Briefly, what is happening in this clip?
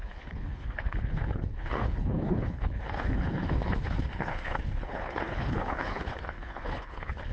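Mountain bike descending a loose, stony dirt trail: tyres crunching over gravel and rocks and the bike rattling over bumps, with constant wind buffeting on the GoPro's microphone.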